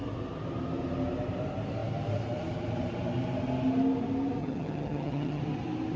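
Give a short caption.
Electric suburban train in an underground station.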